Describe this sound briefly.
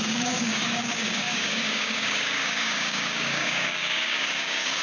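Modified pulling tractor's Hemi V8 engine running at full throttle under load on the track.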